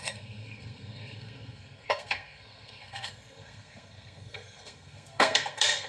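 Metal spoons clinking and tapping against steel containers as spices are spooned into a steel box of chopped onion and herbs: scattered separate clinks, the loudest cluster of them about five seconds in.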